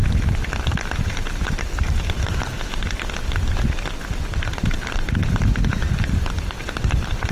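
Hail mixed with rain pelting down: a steady hiss filled with dense, irregular sharp ticks as hailstones hit the deck and nearby surfaces. A louder low bump comes right at the start.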